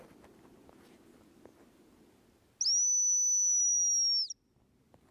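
A hazel grouse lure whistle blown once: a single loud, high, thin whistle held steady for about a second and a half, dropping in pitch just as it ends, in imitation of a hazel grouse's call.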